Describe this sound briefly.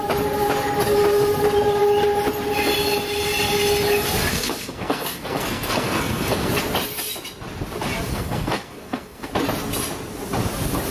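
Passenger train running along the line, heard from on board: steady rattle and clatter of the wheels on the rails.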